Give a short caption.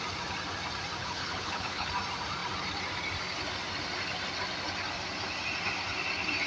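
Tractor-powered pearl millet thresher running steadily: a constant engine drone with the machine's noise over it.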